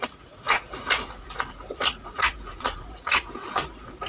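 Close-up chewing with closed lips: faint, soft wet mouth clicks in a steady rhythm of about two a second.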